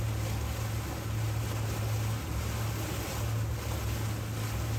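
Motor of a lake tour boat running at a steady low drone, under a steady rush of wind and water.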